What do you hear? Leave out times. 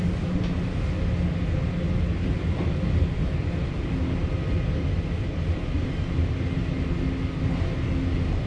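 Steady low rumble of a VIRM double-deck electric train heard inside the driver's cab.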